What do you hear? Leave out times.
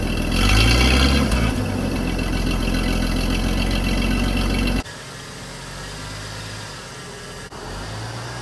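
1974 Ford F-250's 4.9-litre straight-six running with its exhaust blipped up and down again and again, heard close at the tailpipe.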